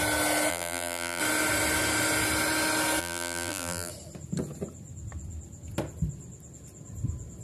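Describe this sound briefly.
Small 300 W electric hot air gun switched on.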